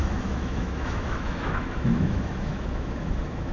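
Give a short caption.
Truck and drawbar trailer manoeuvring at low speed: diesel engine running, with a few louder bursts of engine noise and sharp air hisses.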